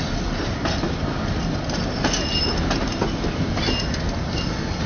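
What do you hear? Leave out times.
Passenger coaches of a Pakistan Railways express rolling past, the wheels clicking steadily over rail joints under a continuous rumble, with a few brief high squeals.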